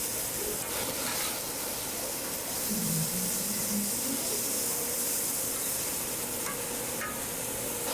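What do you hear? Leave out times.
Cabbage-and-egg toast patties frying in butter on a flat steel griddle, a steady sizzle, with a metal spatula now and then knocking and scraping on the plate.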